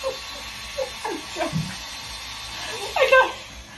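Mini handheld hair dryer running with a steady whirring hiss that stops right at the end. Short bursts of laughter sound over it, the loudest about three seconds in.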